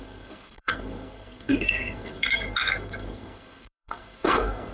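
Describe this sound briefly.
Close-miked eating sounds: a metal fork clinks and scrapes on a ceramic plate of spicy instant ramen noodles.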